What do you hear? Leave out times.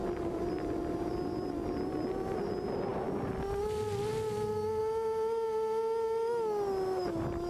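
Havoc 340 FPV quadcopter's four 2000kv brushless motors and 6-inch propellers whining steadily in flight, heard from the onboard camera with a rushing noise underneath.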